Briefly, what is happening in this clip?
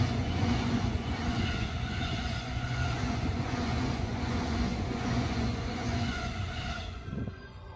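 A JR Keiyo Line E233-series electric commuter train running close past.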